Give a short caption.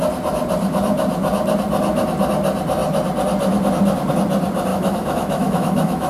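Soundtraxx Tsunami sound decoder in a Bachmann G-scale Climax geared steam locomotive model playing steady, fast steam chuffing through the model's speaker as it runs along the track.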